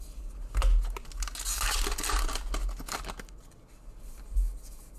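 A stack of rugby league trading cards handled and flicked through: papery rustles and the slap and slide of card against card, busiest about two seconds in.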